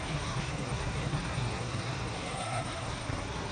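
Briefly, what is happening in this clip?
Steady outdoor background rumble at an even level.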